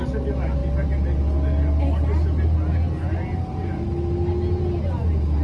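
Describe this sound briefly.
Inside a 2007 New Flyer C40LF bus with a Cummins C Gas natural-gas engine on the move: a deep engine drone with a whine that climbs in pitch, drops back and climbs again several times as the bus pulls through its gears.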